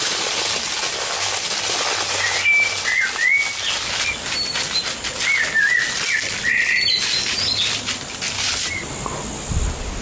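Aluminium foil crinkling and rustling as it is folded and rolled by hand, with small birds chirping over it. The crinkling stops near the end, leaving the birdsong and a single low thump.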